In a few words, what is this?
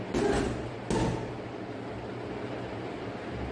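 punching bag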